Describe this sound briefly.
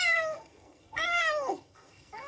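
Kitten meowing in angry protest at being picked up while eating.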